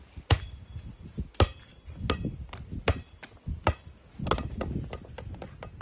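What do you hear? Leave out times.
A rubber ball being kicked and bouncing on concrete paving: a run of sharp slaps, about seven in all, irregularly spaced.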